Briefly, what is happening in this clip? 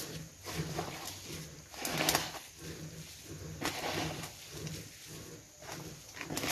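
A hand kneading and squeezing damp chicken feed mash of rice polish, coconut residue and chopped greens in a basin: irregular rustling and scraping with a few sharper clicks, the mash being worked to a ball-forming consistency.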